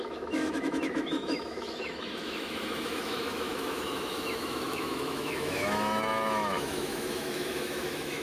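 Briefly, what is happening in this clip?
Cattle mooing.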